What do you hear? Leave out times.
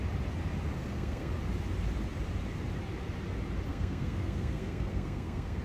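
Busy city traffic on wet streets: a steady noise of engines and tyres on the wet road.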